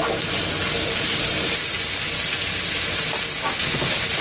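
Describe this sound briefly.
Canned mackerel and garlic sizzling in oil in a nonstick frying pan, a steady hiss. Tongs clack and scrape against the pan again and again as the food is turned, mostly in the first two-thirds.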